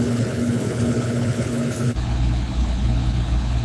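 Steady low machine hum, its tone changing abruptly about halfway through.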